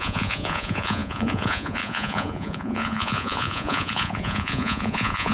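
Kaninchen dachshund eating dry kibble from a stainless-steel bowl: quick, irregular crunching and clicking as it chews and the pellets knock against the metal.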